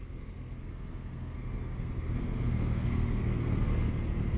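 Motorcycle engine running steadily under way, mixed with wind and road noise, growing louder over the first few seconds.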